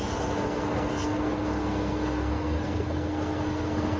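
A steel commercial fishing boat's engine and deck machinery running steadily: a constant mid-pitched hum over a low rumble that shifts slightly about two and a half seconds in.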